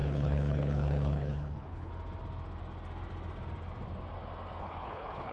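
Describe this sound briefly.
Case IH MX135 tractor's six-cylinder diesel engine running loud and steady.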